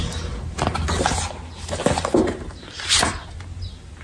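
Pages of a book being leafed through by hand: several short paper rustles and flutters, with one sharper snap of a page a little past two seconds in.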